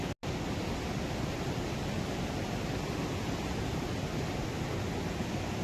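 Steady, loud rush of a mountain waterfall and the stream below it, cutting out for a split second about half a second in.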